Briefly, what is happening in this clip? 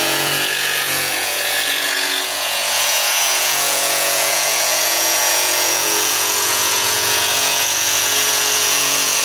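DeWalt DCS335 cordless barrel-grip jigsaw with a scrolling blade cutting a curve in plywood, running steadily.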